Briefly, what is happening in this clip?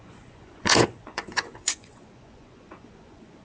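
Scattered sharp clicks and taps of pencils being handled and set down on a desk.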